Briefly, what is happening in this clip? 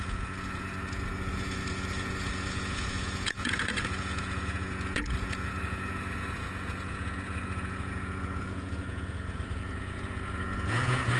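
Ski-Doo MXZ 700 snowmobile's two-stroke engine running low and steady.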